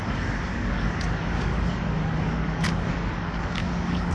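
Steady noise of road traffic, with a low vehicle engine hum coming in about a second in and holding steady.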